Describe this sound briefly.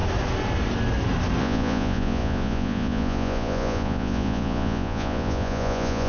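BMW E46 M3 race car's S54 3.2-litre straight-six heard from inside the cabin, its pitch rising and falling as the throttle is worked.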